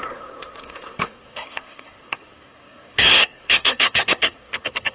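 Small cardboard box holding a vape-juice bottle, picked up and handled close to the microphone: faint taps at first, then a short loud scrape about three seconds in, followed by two quick runs of sharp clicks and knocks, about eight a second.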